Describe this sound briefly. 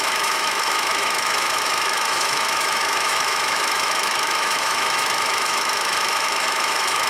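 A machine running steadily: a constant mechanical whirr with a steady whine that does not change.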